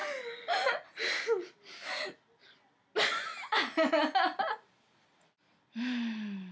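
A girl laughing in quick bursts, with breathy gasps and squeals that glide in pitch. Near the end comes one long vocal note that slowly falls in pitch.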